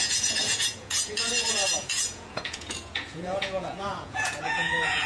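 Rooster crowing, with its clearest long rising-and-falling calls in the second half, over a few sharp knocks of a butcher's cleaver on a wooden chopping block.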